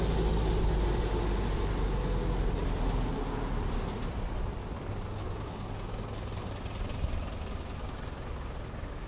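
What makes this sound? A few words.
vehicle engine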